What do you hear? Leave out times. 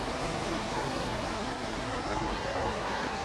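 Steady, loud rush of category-four hurricane wind and rain.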